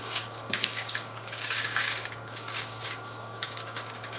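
Coarse rock salt poured from a cardboard box onto a mustard-coated prime rib roast, the crystals hitting the meat and foil in a rapid crackle of small ticks, then pressed on by hand with a gritty crunching rustle.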